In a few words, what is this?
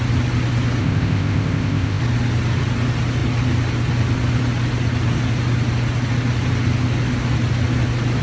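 room hum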